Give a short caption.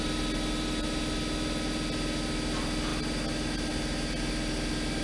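Fadal VMC 6030 CNC vertical machining center running, a steady machine hum and whine of several tones.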